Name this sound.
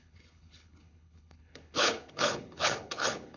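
metal file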